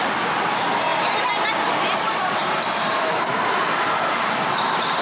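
A basketball bouncing on an indoor court over the steady hubbub of voices in a large hall.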